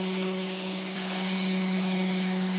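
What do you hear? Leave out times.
Handheld power sander with an abrasive disc running at a steady pitch while it sands the steel horn of a railroad-rail anvil at fine grit: a motor whine over the hiss of abrasive on steel.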